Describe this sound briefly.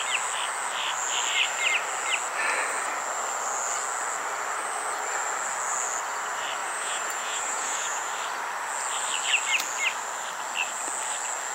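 Insects trilling in a steady, high, pulsing drone.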